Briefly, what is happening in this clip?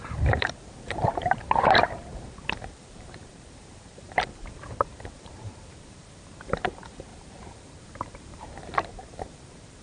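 Muffled underwater water movement picked up by an action camera: gurgling and sloshing with irregular knocks and rubbing against the camera.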